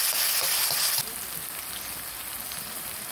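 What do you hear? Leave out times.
Oil sizzling in a wok as a tomato and onion paste is fried and stirred with a metal spatula, the spatula scraping and clicking against the pan.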